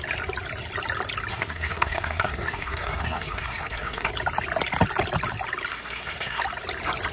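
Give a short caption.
Slow, shallow creek trickling and babbling over rocks and a small cascade, a steady water sound.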